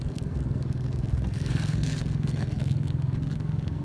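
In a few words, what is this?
engine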